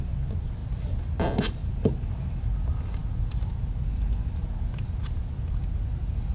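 Light handling noises of a small drone frame and its motor wires on a silicone work mat: scattered small clicks and short rustles, the clearest a brief rustle about one and a half seconds in followed by a click, over a low steady hum.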